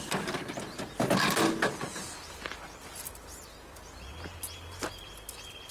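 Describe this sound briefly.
Drink vending machine being worked by hand: scattered small clicks.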